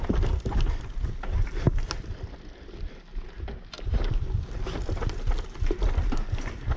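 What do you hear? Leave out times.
A bicycle rattling and clattering over a bumpy dirt trail as it is ridden, with a steady stream of knocks from the bike and tyres on the ground over a low rumble.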